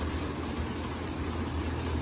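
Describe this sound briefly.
Ryko Soft-Gloss Maxx rollover car wash running on a pickup truck: the spinning foam side brushes and water spray make a steady rushing noise over a constant low machine hum.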